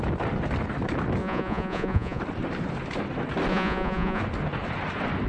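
Ammunition dump exploding: a loud, unbroken rumble with many sharp cracks through it.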